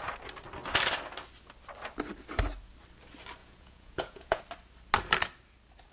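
Scattered clicks and knocks of small objects being handled on a workbench, with a brief rustle about half a second in, a dull thump about two and a half seconds in, and a quick run of clicks near the end.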